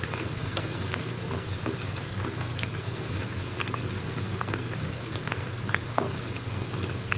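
Nimki (leaf-shaped flour-dough pastries) deep-frying in oil at medium-low heat: a steady sizzle dotted with many small crackles and pops, over a faint low hum. There is one sharper click about six seconds in.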